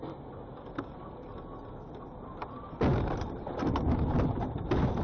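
A vehicle driving with steady road noise, then about three seconds in a sudden loud crash as it runs off the snowy road: a rapid jumble of knocks and thuds as it hits the roadside snowbank.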